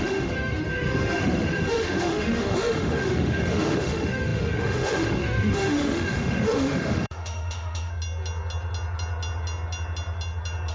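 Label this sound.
freight train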